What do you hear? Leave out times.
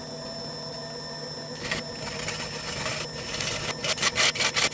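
Wood lathe spinning a burl-and-resin blank, with a steady motor hum and whine.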